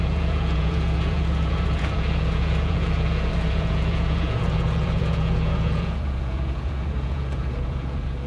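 A sailboat's inboard diesel engine running steadily while motoring out of harbour, a low even hum. Its note shifts slightly about four and a half seconds in, and it gets a little quieter after about six seconds.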